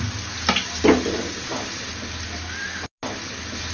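Freshly added chicken wontons deep-frying in oil in a pan, with steady sizzling and bubbling as the raw filling cooks. A wire skimmer knocks lightly a few times in the first second or so, and the sizzle drops out for an instant about three seconds in.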